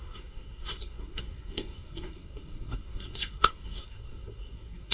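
Mouth sounds of eating soft chocolate cake from a spoon: irregular small wet smacks and clicks while chewing, with a few louder ones about three and a half seconds in and near the end.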